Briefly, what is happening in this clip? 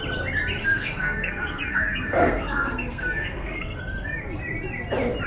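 White-rumped shamas (murai batu) singing: a dense, unbroken stream of overlapping fast whistled phrases and trills that carries on without a pause.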